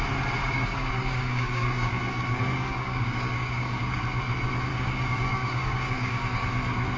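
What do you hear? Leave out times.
Snowmobile engine running steadily while riding a snow trail, a continuous engine hum that stays at much the same pitch and level throughout, with only small bumps in loudness.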